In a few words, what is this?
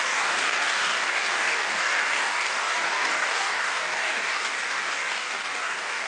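audience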